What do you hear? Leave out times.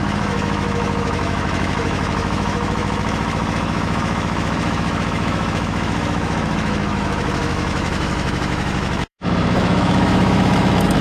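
Small tractor engine running steadily, its pitch dipping and recovering a few times.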